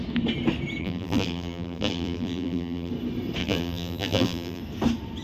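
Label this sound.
train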